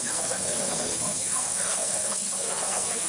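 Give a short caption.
CNC plasma cutter torch hissing steadily as it cuts 3/16-inch steel plate.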